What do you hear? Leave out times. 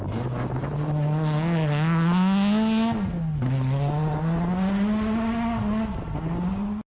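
Rally cars driven hard, heard in three separate clips cut one after another. In each.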